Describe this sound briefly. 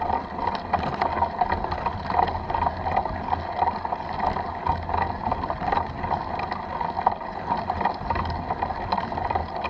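Steady muffled ride noise of a mountain bike on a dirt track: tyres rolling and the bike rattling, picked up by a bike-mounted camera microphone.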